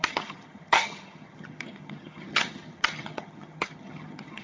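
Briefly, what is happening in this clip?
Ice hockey stick slapping pucks on a paved driveway: a string of irregular sharp clacks, a dozen or so.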